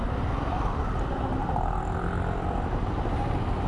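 Motorcycle riding slowly through city traffic, heard from the rider's camera: a steady low rumble of the Honda CBR250R's single-cylinder engine, mixed with road and traffic noise.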